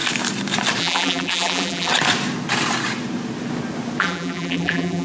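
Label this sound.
foil wrapper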